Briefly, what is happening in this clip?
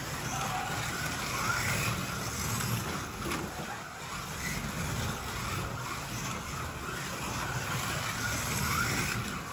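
Two 1/32-scale RevoSlot slot cars running laps on a Ninco plastic track: their small electric motors whine continuously, rising and falling in pitch as the cars speed up and brake.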